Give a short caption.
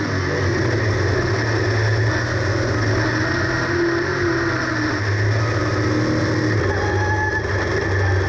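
Small-block V8 of a 358 modified dirt-track race car running hard at racing speed, heard on board, its pitch dipping and climbing as the driver gets off and back on the throttle through the turns.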